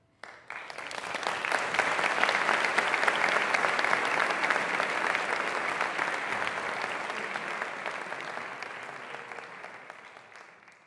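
Audience applause after a concert: it breaks out suddenly about half a second in, holds strong for several seconds, then thins out and dies away near the end.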